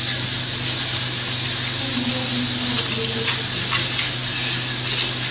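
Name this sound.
sausage stuffing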